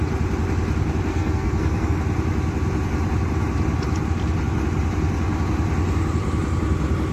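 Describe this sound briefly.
Diesel-electric engine of a Pakistan Railways AGE-30 locomotive running steadily with a low, even drone.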